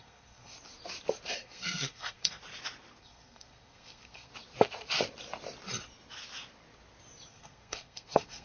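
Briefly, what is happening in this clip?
Kitchen knife cutting the crusts off slices of white bread on a wooden cutting board: irregular crisp cuts through the crust and light knocks of the blade on the board.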